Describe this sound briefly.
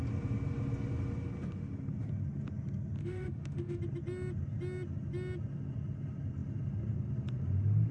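Combine harvester running steadily while harvesting, heard from inside the cab: engine and threshing machinery drone with steady tones.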